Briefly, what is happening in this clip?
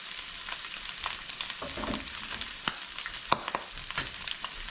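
Chopped onion, garlic and pepper sizzling in hot oil in an enamelled pan, a steady hiss with scattered sharp pops and clicks.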